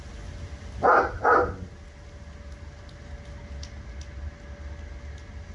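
A dog barks twice in quick succession, about a second in, over a steady low rumble.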